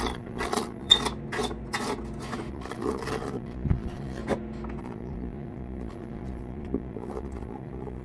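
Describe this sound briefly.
Hand tool scraping at the wood of a fiddle's tail end.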